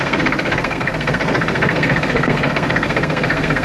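Black taxi cab's engine idling steadily at the kerb, with one small click about two and a half seconds in.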